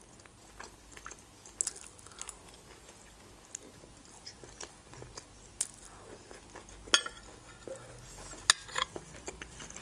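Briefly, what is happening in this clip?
Close-miked chewing and wet mouth sounds of a person eating chopped meat cutlets and tomato.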